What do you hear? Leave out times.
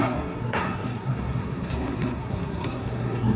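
Dried red chillies being handled: scattered light clicks and rustles as they are lifted from a plastic tub and set down on a plate, over a steady low hum.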